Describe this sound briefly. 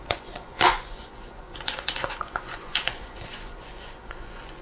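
A plastic Blu-ray case and its printed paper inserts being handled.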